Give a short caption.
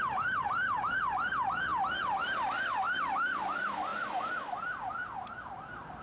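Police emergency vehicle sirens passing.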